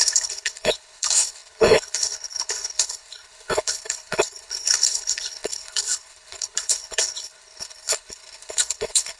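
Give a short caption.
Scattered clicks and scrapes of wooden beehive frames and a hive tool being handled.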